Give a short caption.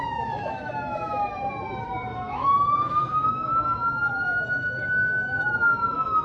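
Two or more emergency-vehicle sirens sounding at once, their slow rising and falling wails crossing over one another, above the noise of a large crowd.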